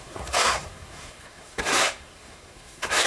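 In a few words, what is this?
snow shovel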